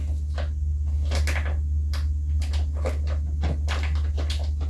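Heavy-duty titanium-coated scissors snipping through a plastic mushroom grow bag: a run of short cuts, about two or three a second, over a steady low hum.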